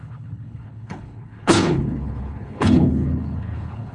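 Two heavy slams about a second apart, each ringing briefly: the side barn-style cargo doors of a 2005 Chevrolet Express van being shut one after the other.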